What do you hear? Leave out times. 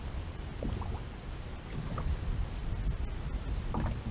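Water slapping against the hull of a small motorboat a handful of times, over a steady low rumble of wind and sea.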